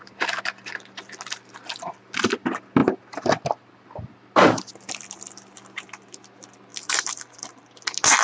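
Crinkling and rustling of cellophane-wrapped Panini Preferred trading card packs and their cardboard box being handled, in short scattered crackles. The loudest crackle comes about four and a half seconds in, with another cluster near the end.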